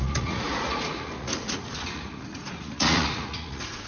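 A sliding door rumbling along its track with some clatter, then shutting with a loud bang about three seconds in.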